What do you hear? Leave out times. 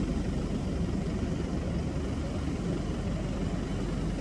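Ocean surf rolling onto the beach, with wind buffeting the microphone as a steady low rumble.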